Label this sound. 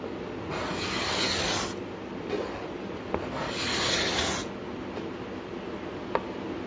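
cabinet scraper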